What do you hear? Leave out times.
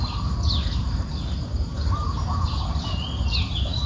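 Several birds calling.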